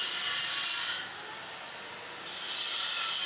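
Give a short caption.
Construction-site work noise.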